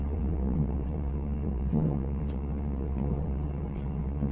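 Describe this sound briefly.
Steady low rumble of a Nuriro passenger train running at speed, heard from inside the passenger car, with a few faint clicks.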